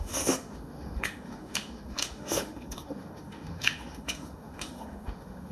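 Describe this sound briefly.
A person eating a meal of rice and pork fry close to the microphone: chewing and biting, with many short, sharp clicks and smacks at an irregular pace.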